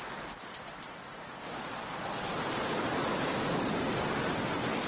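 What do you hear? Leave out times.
Hurricane Sandy's gusting wind buffeting the microphone: a loud rushing noise that swells and fades in long gusts.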